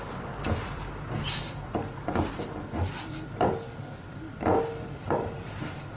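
Hands kneading damp desiccated coconut in a glass mixing bowl: a soft rustling squish, with irregular sharp knocks of the hand against the glass, the two loudest near the middle, one leaving a brief ring.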